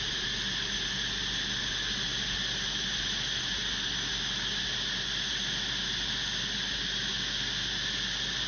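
Steady, even drone of a disturbed wild honeybee colony swarming as its nest is cut, with a high, constant whine over it.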